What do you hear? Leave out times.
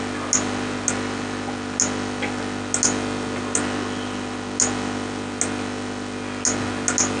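Computer mouse clicking: about a dozen short, sharp clicks at irregular intervals, some in quick pairs, over a faint steady hum.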